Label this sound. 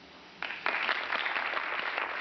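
audience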